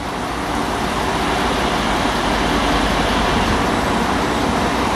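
Diesel train engine noise, a steady rumble that grows louder over the first few seconds and then holds.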